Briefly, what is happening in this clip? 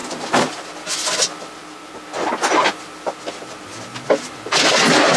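Irregular knocks and clicks of objects being handled.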